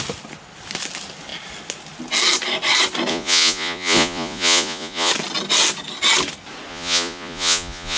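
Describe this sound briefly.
Drawknife strokes peeling the bark off a silver birch log.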